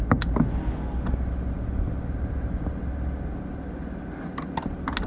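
Steady low hum of the 1984 Ford LTD Crown Victoria's heater blower running with the key in the run position and the engine off. A few sharp clicks come about half a second in, and a quick run of clicking near the end as the engine computer's self-test gets going.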